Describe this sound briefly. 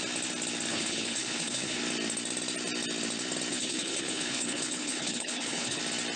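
A home-built two-stroke chainsaw running unloaded at high revs, held steady for a no-load RPM check of its carburettor tune, with slight wavers in pitch. The carburettor is set a little rich.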